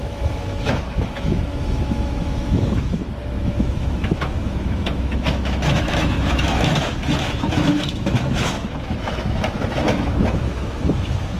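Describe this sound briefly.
Cat 428F backhoe loader's diesel engine running under load as the backhoe digs, with the bucket scraping and crunching through rocky soil and rubble in irregular knocks.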